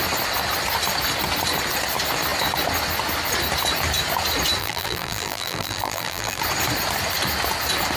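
Horse-drawn carriage on the move: irregular clops of a horse's hooves over a steady low rumble of rolling wheels.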